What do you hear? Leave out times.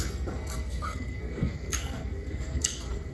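Close-miked eating sounds of a person biting and chewing Indian mango slices: irregular clicks and mouth smacks throughout, over a steady low hum.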